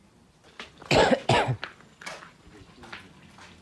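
A person coughing twice in quick succession, loud and close, about a second in, followed by a few fainter short sounds.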